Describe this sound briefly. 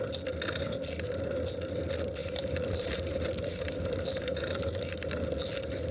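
Steady road and wind noise from a camera moving along an asphalt road.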